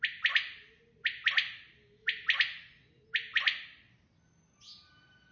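Common quail calling: a sharp three-note call repeated about once a second, four times, then stopping, with a faint short call about four and a half seconds in.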